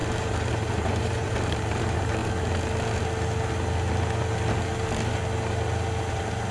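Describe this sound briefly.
Challenger II ultralight's engine running steadily at power through the takeoff and climb-out, recorded from a camera on the aircraft.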